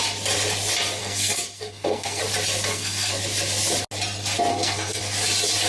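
Oiled paper tissue rubbed around the inside of a metal loaf tin: a run of scuffing, wiping strokes, with a sharper knock of the tin now and then.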